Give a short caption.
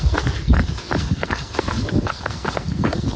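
Footsteps of people running on an asphalt lane, quick regular footfalls, the camera-holder's own steps closest.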